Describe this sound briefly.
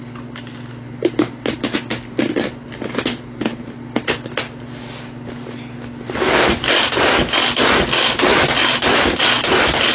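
Tupperware SuperSonic pull-cord chopper: a few plastic clicks as the lid is fitted and snapped onto the bowl.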